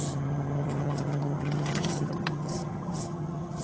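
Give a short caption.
Aerosol spray paint can hissing in repeated bursts of varying length, with short gaps between strokes.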